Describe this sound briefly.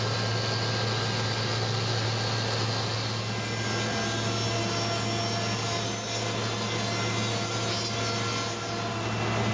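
Timber-frame shop noise: a steady machinery drone with a constant low hum, over scraping and rubbing of heavy timbers being worked.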